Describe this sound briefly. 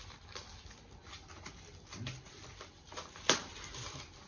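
Plastic packaging crinkling and rustling as it is pulled and torn open by hand. Scattered crackles throughout.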